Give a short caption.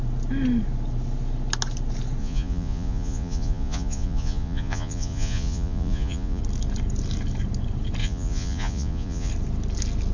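A person chewing mouthfuls of a warmed pita bread sandwich, with many small wet clicks and smacks of the mouth. A steady low hum lies underneath.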